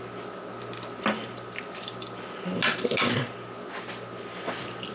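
Wet squishing of raw chicken livers being pulled apart and trimmed with a knife, with a sharp click about a second in and a few louder clicks near the middle, over a faint steady hum.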